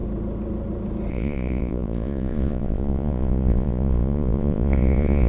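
Car engine and tyre noise heard from inside the cabin while driving, growing gradually louder, with the engine note rising near the end as the car picks up speed.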